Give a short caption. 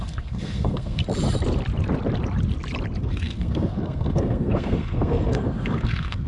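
Wind rumbling on the microphone over water lapping against a kayak hull, with scattered small knocks and ticks.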